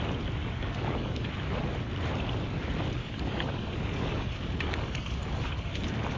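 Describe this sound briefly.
Wind noise buffeting the microphone while riding a bicycle, a steady low rumble over the hiss of tyres rolling on the trail surface. Scattered light ticks run through it.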